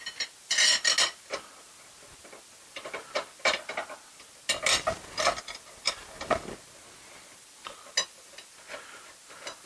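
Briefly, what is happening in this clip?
Aluminium frame rails and small screws of a laser engraver kit being handled and fitted together on a table: irregular metal clinks, knocks and rattles, some in quick clusters with short pauses between.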